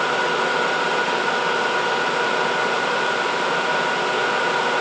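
Solder fume extractor fan running steadily: an even hiss with a faint steady whine.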